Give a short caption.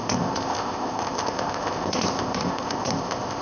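Typing on a computer keyboard: a run of irregular keystrokes.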